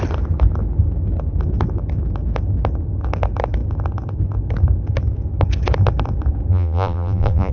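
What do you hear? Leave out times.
Car driving on an asphalt road, heard from inside the cabin: a steady low rumble of engine and tyres.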